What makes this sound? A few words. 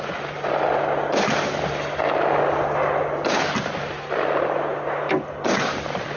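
fireworks battery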